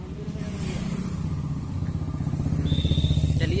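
Motorcycle engine running close by, getting louder toward the end.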